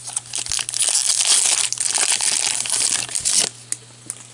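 Foil wrapper of a hockey trading-card pack being torn open and crinkled by hand. A few scattered crackles come first, then about three seconds of continuous crinkling that stops abruptly.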